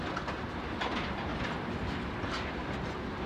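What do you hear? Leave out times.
Freight train of covered hopper wagons rolling past at close range: a steady rumble of steel wheels on the rails, with scattered sharp clicks as the wheels run over rail joints.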